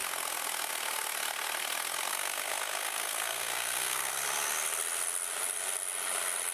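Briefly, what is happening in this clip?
Case IH 956 XL tractor's diesel engine running steadily under load as it pulls a reversible plough through heavy mud, with a steady high whine over the engine noise.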